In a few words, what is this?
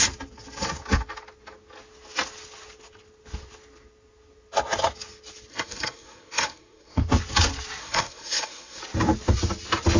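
drill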